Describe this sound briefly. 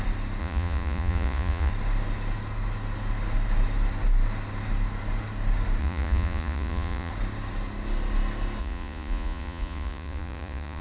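Can-Am Outlander ATV engine running under way on a gravel track.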